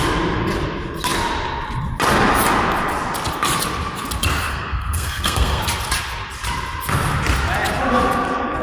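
Badminton rally: sharp cracks of rackets striking a shuttlecock, the loudest about two and a half seconds in, with thuds of players' footfalls on the court and voices in the hall.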